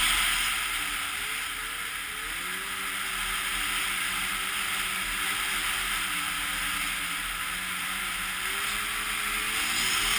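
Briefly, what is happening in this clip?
Arctic Cat Crossfire 1000 snowmobile's two-stroke twin engine running at speed, its note rising and falling with the throttle, under a steady rushing hiss on a helmet-mounted microphone.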